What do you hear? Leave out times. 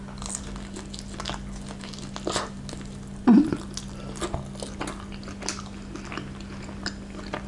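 A person chewing and biting stuffed-crust pizza, close up.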